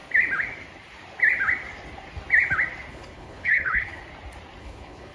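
A songbird calling four times, about once a second, each call a short, high, falling two-note phrase. There is a faint steady hiss behind it.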